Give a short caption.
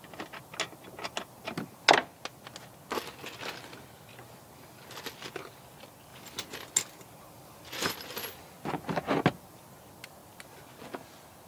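Irregular clicks, knocks and short rattles of hands and small parts being handled under a vehicle's dashboard.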